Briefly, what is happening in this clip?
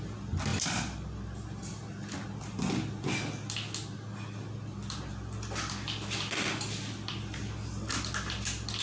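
Irregular clicks, taps and knocks of hands working wires into the terminals of a plastic electrical enclosure, over a steady low hum.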